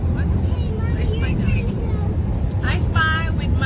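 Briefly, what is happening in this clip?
Steady low road and engine rumble inside a moving car's cabin, with voices talking over it at intervals.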